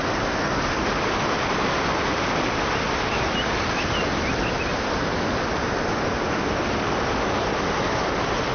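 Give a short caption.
Ocean surf: small waves breaking and washing in over a shallow beach, a steady rushing that swells and ebbs.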